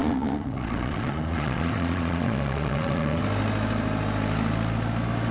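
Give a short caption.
Farm tractor's diesel engine running steadily as the tractor drives along a dirt track.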